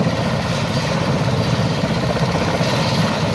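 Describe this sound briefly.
Mil Mi-17 helicopter running on the ground, its twin turboshaft engines whining with the main and tail rotors turning.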